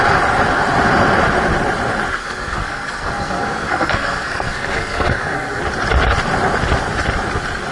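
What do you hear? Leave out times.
Enduro dirt bike's engine running on a rough downhill trail, heard close from the rider's camera, with scattered knocks and rattles from the bike over rocks.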